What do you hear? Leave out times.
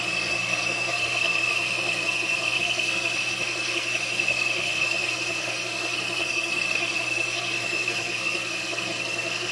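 Metal lathe running with a steady motor hum while a boring bar cuts inside the spinning part.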